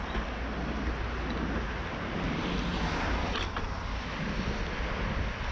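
Wind buffeting the microphone during a bicycle ride, over the steady rumble and hiss of bicycle tyres rolling on cracked asphalt. Two sharp clicks come close together a little past the middle.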